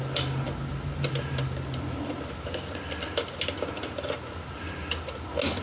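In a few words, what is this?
screws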